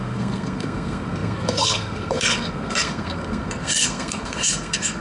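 Fork clinking and scraping against a dish of spaghetti: about six short clicks and scrapes, irregularly spaced, from about two seconds in.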